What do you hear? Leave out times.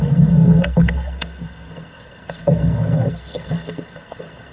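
A paddle working a small boat through river water.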